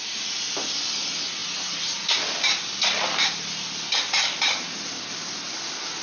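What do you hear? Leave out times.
Spray foam insulation gun hissing steadily as foam is sprayed into wall stud bays, with a handful of sharp clicks.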